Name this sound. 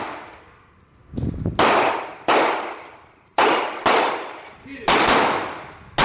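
handgun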